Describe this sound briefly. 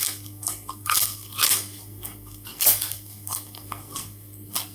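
Crunchy food being bitten and chewed close to the microphone.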